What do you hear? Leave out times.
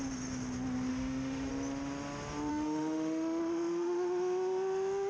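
Racing motorcycle engine heard onboard at speed.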